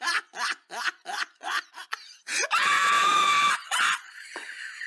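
A quick run of short laugh-like bursts, about four a second, breaks into a loud, high-pitched scream held for about a second, which trails off into a thinner wail.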